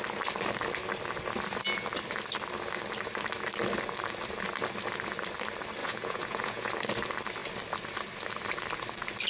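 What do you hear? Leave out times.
Coconut milk with shrimp boiling in a pot, a faint steady bubbling.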